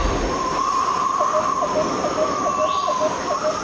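Nature ambience bed of insects and birds: a steady wavering trill with a short chirp repeating about four times a second, starting about one and a half seconds in. The tail of a lion's roar fades out in the first half-second.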